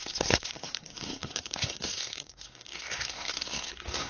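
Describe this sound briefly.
Plastic bubble mailer being torn open and crinkled by hand.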